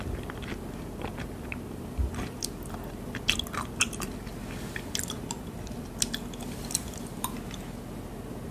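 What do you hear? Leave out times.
Close-up eating sounds: chewing a mouthful of peach with crunchy granola, with sharp clicks of cutlery on a porcelain plate now and then.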